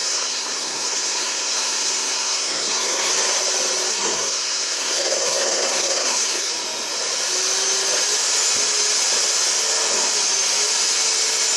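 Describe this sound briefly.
Handheld electric mixer running steadily, its beaters churning cookie dough in a stainless steel bowl; the motor's pitch wavers a little as the load changes.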